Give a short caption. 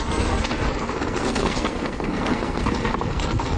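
Electric mountain bike ridden over rough, stony trail: tyres crunching over stones and the bike rattling with many small knocks, with wind rumbling on the microphone.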